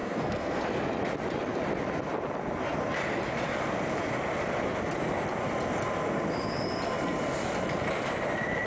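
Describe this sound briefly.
R-32 New York subway train running through a tunnel, heard from inside the front car: a loud, steady rumble of steel wheels on rail.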